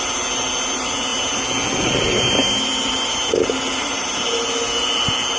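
Electric hand mixer running steadily with a high whine, its beaters whipping egg whites into meringue in a plastic bowl. A single knock sounds about three seconds in.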